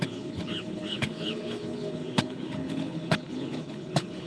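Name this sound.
spade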